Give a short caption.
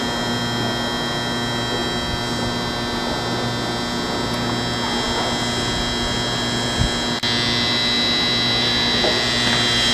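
Steady electrical hum with a pulsing low drone, from the auxiliary equipment of an electric train standing at the platform.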